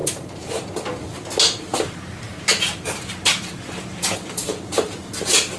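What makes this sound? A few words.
footsteps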